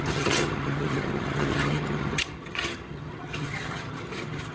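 Rustling and crinkling of a green drawstring bag being opened by hand, with a few short sharp crackles.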